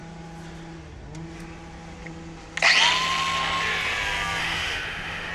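A power tool starts with a loud onset about two and a half seconds in, then runs with a steady whine, cutting through 16 mm armoured cable. A low steady hum sits under it beforehand.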